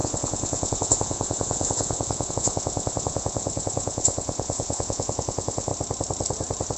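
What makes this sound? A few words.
vehicle engine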